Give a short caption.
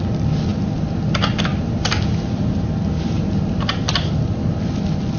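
Desk phone keypad buttons being pressed to dial a number: quiet, scattered clicks in small irregular groups over a faint room hum.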